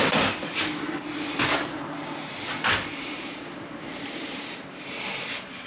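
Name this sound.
hammer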